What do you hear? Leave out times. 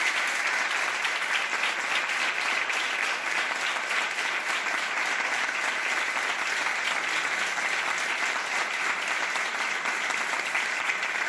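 Audience applause, steady and unbroken.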